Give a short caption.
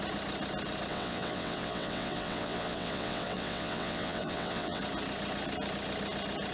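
Renault Kangoo 3's 1.5 dCi diesel idling with a harsh mechanical noise from the front of the engine. The mechanic traces the noise to the alternator itself rather than its overrunning pulley, meaning a failing alternator.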